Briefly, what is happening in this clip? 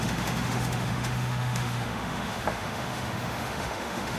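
Pickup trucks and cars driving slowly past one after another on a dirt road, their engines giving a steady low hum that swells and fades as each vehicle passes.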